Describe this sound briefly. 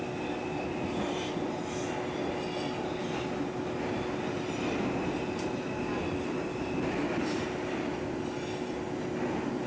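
Bombardier R142 subway car running through a tunnel, heard from inside: a steady rumble with a constant hum, wheels squealing in several stretches, and scattered clicks from wheels over rail joints.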